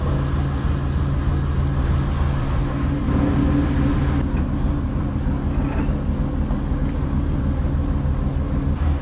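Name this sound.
boat engine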